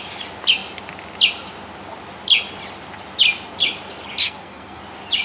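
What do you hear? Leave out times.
Glossy starlings mobbing a rock monitor lizard with alarm calls. First come short, sharp calls in quick succession.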